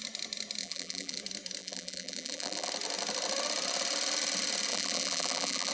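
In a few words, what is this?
model engine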